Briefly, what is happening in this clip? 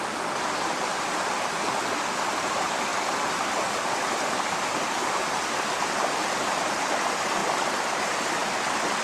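Shallow rocky stream running over boulders and small cascades, a steady wash of water.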